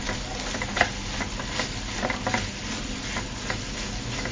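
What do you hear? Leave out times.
Chicken pieces sizzling and bubbling in thick masala in a frying pan while a spatula stirs them, with many sharp clicks of the spatula against the pan.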